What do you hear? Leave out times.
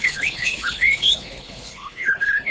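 White-rumped shama chirping and whistling.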